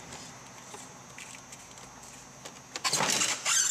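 Snowmobile's plastic air box being pulled loose and lifted off the carburettors: quiet handling at first, then a loud burst of rattling and clunking about three seconds in as it comes free.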